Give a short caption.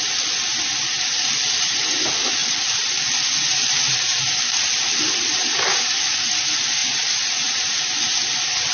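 Sliced champignon mushrooms frying in butter in a pan under a layer of grated cheese: a soft, steady sizzle.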